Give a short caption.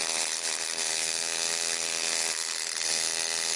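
Aluminum pulse MIG welding arc running on thin aluminum coupons during a vertical-up weld: a steady, even buzz with a fixed pitch.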